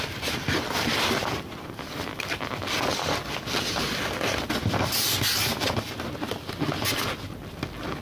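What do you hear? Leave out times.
Plastic vapour-barrier foil rustling and crinkling as hands fold and smooth it over polystyrene.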